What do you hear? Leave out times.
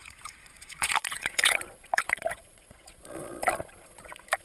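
Water splashing and knocking at the mic as a snorkeler ducks under the surface.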